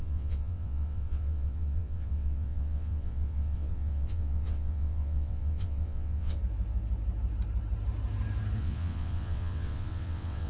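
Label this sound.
car engine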